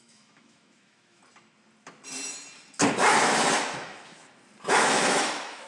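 Air-powered shop tool run in short bursts, four times from about two seconds in, each about a second long, starting sharply and trailing off; the first is weaker.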